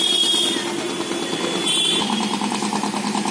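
Ferry boat's engine running with a fast, steady pulsing beat; its note drops a little about halfway through. High chirping comes and goes above it.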